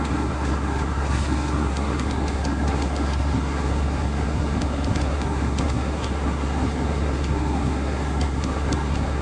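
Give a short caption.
Caterpillar C13 inline-six diesel of an MCI D4500CL coach idling, heard from on board as a steady low rumble.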